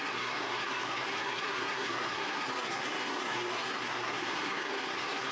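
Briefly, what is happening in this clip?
Metal lathe running steadily under power while a facing cut is fed in by hand with the cross-slide.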